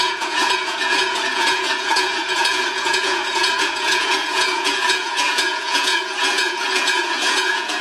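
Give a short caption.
Many large cowbells worn by Klosn bell-bearers (Scheller) clanging together in a dense, unbroken din, the strikes running into one another.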